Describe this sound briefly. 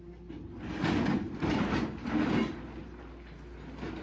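Hyundai excavator running with a steady low engine hum, while its bucket scrapes and grinds through rock and gravel again and again in a water-filled pit.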